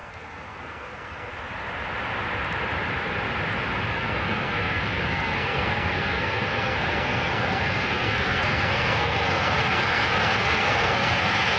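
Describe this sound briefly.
Boeing 747-8F jet engines.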